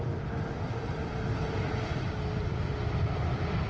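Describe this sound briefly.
Malaysia Airlines Airbus A380's four Rolls-Royce Trent 900 jet engines running as the airliner moves along the runway.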